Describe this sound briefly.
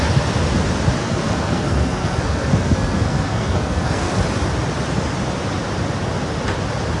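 Tsunami surge rushing in over the shore and around houses: a steady noise of fast, churning floodwater.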